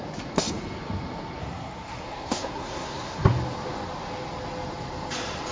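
Assembly-line machinery noise: a steady hum with three short hisses of compressed air and a single clunk about three and a half seconds in.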